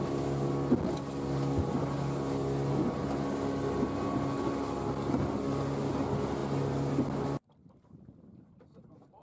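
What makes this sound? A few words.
boat engine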